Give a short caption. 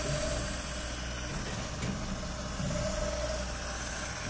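Small DC gear motor turning the separator's aluminium-covered drum, with the hopper vibrator running: a steady mechanical hum and buzz.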